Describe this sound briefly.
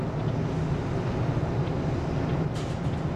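Steady low rumble of the passing ship's engine.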